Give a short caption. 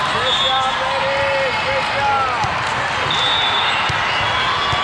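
Hall ambience during indoor volleyball play: a steady din of many voices and calls, with volleyballs bouncing and being hit.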